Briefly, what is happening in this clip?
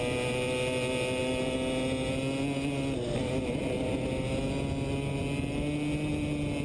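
100cc two-stroke go-kart engine under acceleration.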